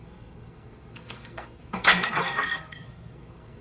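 A few light clicks, then a loud crash about two seconds in: objects clattering down with a short ringing note, lasting under a second.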